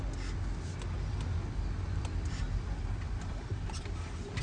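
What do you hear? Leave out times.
Car rumble heard from inside the cabin while driving slowly: a steady low engine-and-tyre drone, with a few faint ticks.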